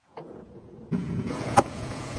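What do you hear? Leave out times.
Kitchen cookware and utensils being handled: a run of sharp clicks, taps and clatter.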